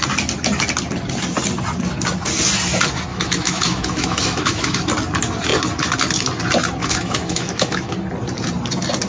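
Several cats eating together from bowls: a quick, irregular patter of small wet clicks and crunches from their mouths and the bowls.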